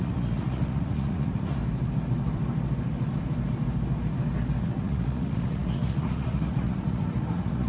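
Steady low rumble of room background noise with no voices.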